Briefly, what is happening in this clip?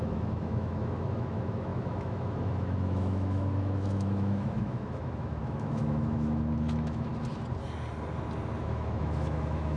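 Volkswagen Golf's engine and road noise heard from inside the cabin while driving.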